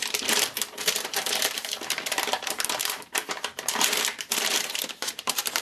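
Metallised anti-static shielding bag crinkling and crackling as it is opened and a graphics card is slid out of it: a dense, continuous crackle of plastic with loudness rising and falling as the bag is handled.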